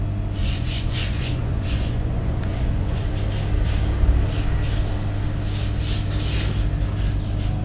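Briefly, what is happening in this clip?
A bare palm rubbing oil across a thin sheet of raw bread dough: soft swishing strokes in short runs with brief pauses, over a steady low hum.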